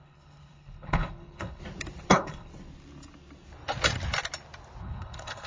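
Metal latch and chain-link cage door clanking and rattling as the door is unlatched and opened: a few sharp knocks, the loudest about two seconds in, then a cluster of rattles around four seconds.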